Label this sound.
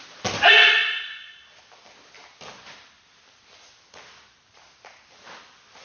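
martial arts uniform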